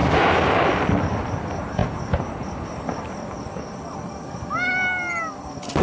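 Aerial firework shells bursting: a deep boom at the start that rolls away over about a second, two sharp cracks about two seconds in, and another loud boom near the end.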